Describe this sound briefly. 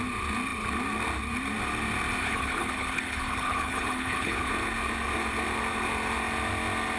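Trophy truck engine at race speed, heard from on board, revving up and down continuously.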